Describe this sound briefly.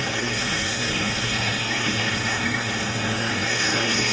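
Steady mechanical drone of running industrial machinery, several constant tones over a hiss.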